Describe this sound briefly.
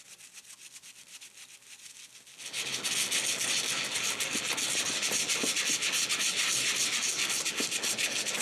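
A small brush scrubbing cream cleanser over a brass locomotive model shell: rapid, scratchy bristle-on-metal rubbing that works off the tarnish. A few light handling ticks come first.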